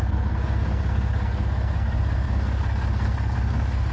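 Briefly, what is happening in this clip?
Engine idling with a steady, even low throb.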